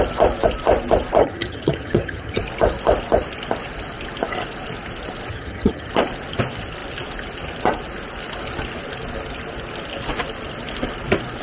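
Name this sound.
hammering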